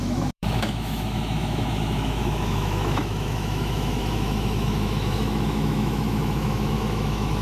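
Case backhoe loader's diesel engine running steadily, broken by a momentary silent gap about half a second in.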